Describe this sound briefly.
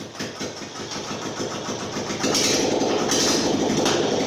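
Royal Enfield Classic's rebuilt single-cylinder UCE engine being started with no silencer fitted: two short tries.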